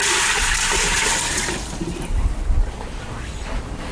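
Water poured from a glass pitcher into a stainless steel Instant Pot inner pot: a steady splashing rush that tapers off about two seconds in.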